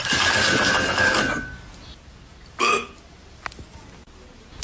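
Rustling and scuffing of a plush toy being handled and set down on a wooden floor, followed by two short, sharp sounds about two seconds apart and a faint click between them.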